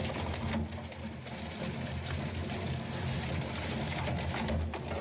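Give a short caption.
Industrial shaft shredder crushing fittings: a steady low motor hum under continual cracking and crunching as the cutter shafts bite through the rings.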